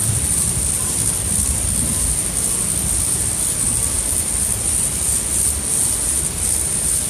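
Outdoor ambience: a steady high-pitched hiss with a faint flutter over an uneven low rumble.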